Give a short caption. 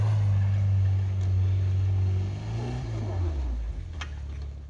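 Off-road SUV engine running hard at steady revs.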